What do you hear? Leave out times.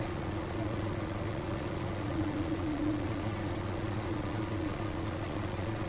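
Small gasoline–LPG combo engine running steadily at constant speed, driving a mini paddy huller.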